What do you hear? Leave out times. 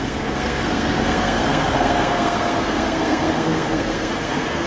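Class 180 Adelante diesel multiple unit running through a station under its own diesel power.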